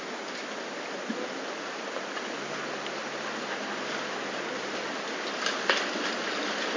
Oak leaves fall in the field moved by wind in winter
Zacatecas, México, 12 February 2022, ~12:00